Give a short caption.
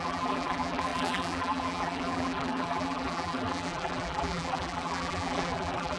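Horizontal veneer slicer running: a steady, loud machinery noise with a faint hum.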